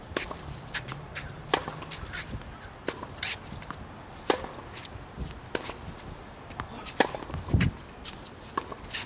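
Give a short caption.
Tennis balls struck by rackets and bouncing on a hard court during rallies: sharp pops at irregular intervals, some louder than others.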